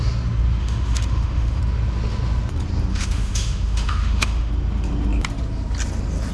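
Low rumble of road traffic crossing the concrete bridge overhead, dying down about five seconds in, with sharp clicks and knocks scattered through it.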